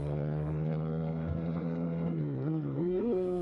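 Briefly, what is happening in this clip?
KTM supermoto motorcycle engine under hard acceleration from on the bike, its pitch climbing through the gears and dropping at each shift.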